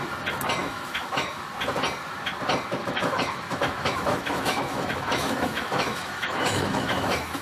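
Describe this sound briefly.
Metra commuter train running along the track, heard from inside the car: a steady rumble with a quick run of wheel clicks over rail joints and switches.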